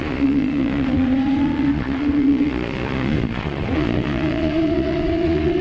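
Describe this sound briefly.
BMW S1000RR's inline-four engine under hard acceleration on a top-speed run, its pitch climbing slowly and dropping back at two or three upshifts. Heavy wind rush on the microphone runs underneath.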